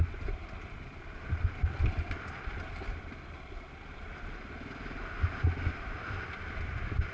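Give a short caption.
Off-road vehicle's engine running steadily as it rides a rough dirt trail, heard on an onboard camera with wind buffeting the microphone and repeated low thuds from bumps and rocks.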